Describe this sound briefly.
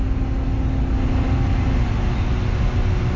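Motorcycle engine running under way with steady rumble and wind noise, its pitch shifting with speed.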